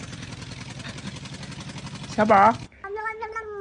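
A kitten mews once, short and loud, about two and a half seconds in, after a steady rough noise with a fast flutter.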